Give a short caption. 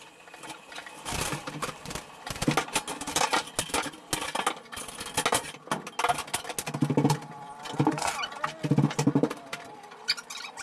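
Steel studs and track being handled and fitted, with irregular metallic clattering, knocks and scraping, and a few short bursts of a small power tool's motor.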